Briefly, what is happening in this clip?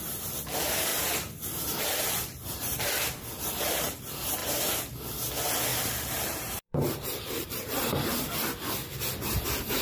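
Carpet grooming brush on a pole dragged back and forth through the carpet pile, a rhythmic scratchy rub with each stroke.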